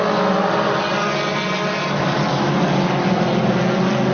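A pack of dirt-track stock cars racing, several engines running at once at different pitches in a steady, overlapping drone.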